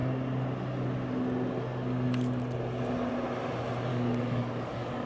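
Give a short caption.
Wildland fire engine driving along a freeway: a steady low engine drone over tyre and traffic noise.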